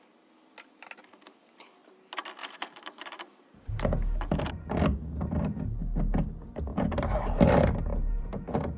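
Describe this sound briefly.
Scattered metallic clinks and taps as a pipe wrench and a large brass nut are worked onto a brass pipe fitting.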